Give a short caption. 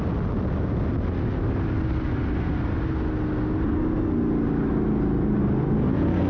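Stadium Super Truck V8 engine under race throttle.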